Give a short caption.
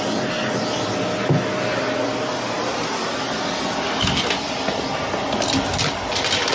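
Shark upright vacuum cleaner running steadily with its brushroll on carpet.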